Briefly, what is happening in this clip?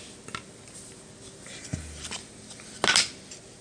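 A foil trading-card pack being torn open.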